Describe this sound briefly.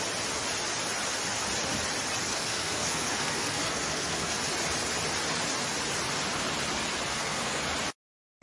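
Steady rushing of fast floodwater.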